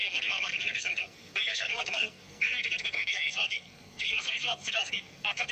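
A person speaking in several short stretches with brief pauses, sounding thin and tinny like a voice over a telephone.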